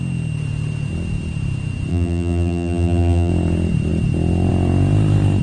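KTM dual-sport motorcycle engine running, its pitch falling and rising with the throttle, with brief dips about three and a half seconds in and near the end.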